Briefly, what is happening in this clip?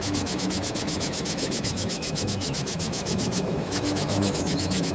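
Aerosol spray-paint can spraying a coat of paint onto a car hood.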